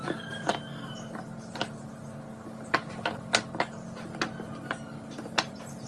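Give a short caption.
Short wooden blocks being set down one by one and tapped into place inside a wooden frame on a workbench: irregular light wooden clicks and knocks.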